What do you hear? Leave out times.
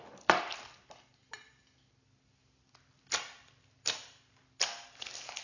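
Glossy slime squeezed, kneaded and stretched by hand, giving irregular clusters of sharp sticky pops and crackles as air pockets in it burst.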